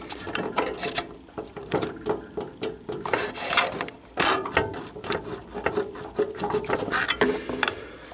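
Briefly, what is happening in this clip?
Irregular small clicks and rattles of hand handling under an amplifier's circuit board. A finger wiggles a loose wire lead in its hole at a bad solder joint.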